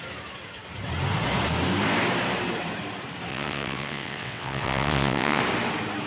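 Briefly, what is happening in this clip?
A diesel vehicle engine revving up and easing back off in repeated cycles.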